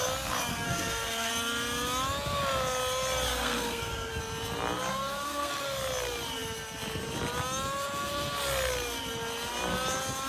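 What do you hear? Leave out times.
Align 700XN nitro RC helicopter's glow engine and rotor running hard through aerobatics.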